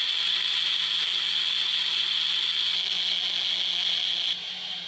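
Single-serve personal blender running steadily, blending ice cream and blueberries into a smoothie. About four and a half seconds in it drops to a quieter steady whir.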